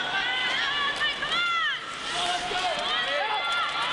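Spectators at a short-track speed skating race shouting and cheering, several voices yelling at once in rising-and-falling calls, the loudest about one and a half seconds in. Skate blades scrape on the ice underneath.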